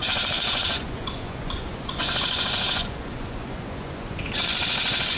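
Airsoft electric rifle firing three short full-auto bursts, each just under a second long and about two seconds apart, a rapid clatter of shots over the whine of the gearbox.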